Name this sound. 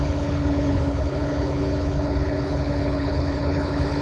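bulldozer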